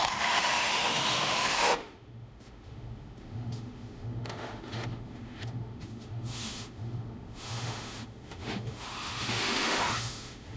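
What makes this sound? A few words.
trowel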